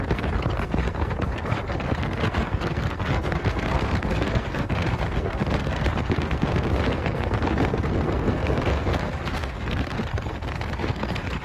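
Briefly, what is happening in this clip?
Wind buffeting the microphone of a phone filming from a moving motorcycle: a loud, steady rush with the motorcycle's road and engine noise underneath.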